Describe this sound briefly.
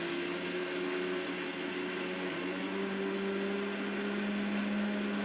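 Electric mixer grinder with a steel jar grinding fried chana dal (roasted gram) into a fine powder.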